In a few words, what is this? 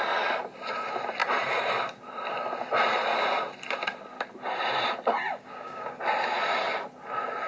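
breathing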